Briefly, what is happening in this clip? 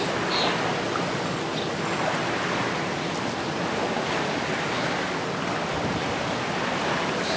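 Steady rushing wind in the trees and on the microphone, an even hiss with no clear pitch.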